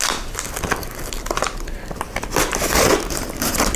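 Stanley knife blade cutting open a cardboard box: irregular scratchy slicing and tearing of cardboard, with a louder rasp about three seconds in.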